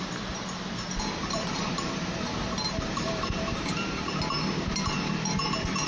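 Bells on walking cattle clinking irregularly, many short ringing notes, over a steady low hum.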